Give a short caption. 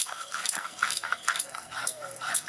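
Garlic being ground on a sil-nora, a stone grinder worked over a textured stone slab.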